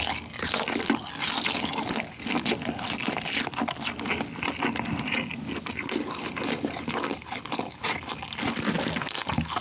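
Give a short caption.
Close-up crunching and chewing of crispy BBQ Golden Olive fried chicken breast: the fried batter crackles with each bite and chew.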